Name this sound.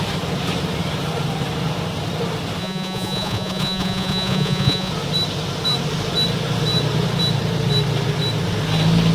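dump truck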